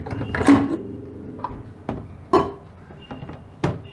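Lid of a Wonderchef Nutri-Pot electric pressure cooker being twisted open and lifted: a series of plastic-and-metal clunks and clicks, the loudest about two-thirds of a second in, with further knocks near the middle and near the end.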